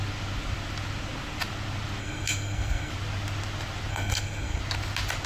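A handful of sharp plastic clicks and taps from handling a Kemei 1123 foil shaver and pushing its protective cap onto the foil head, the loudest about two seconds in and several close together near the end, over a faint low hum.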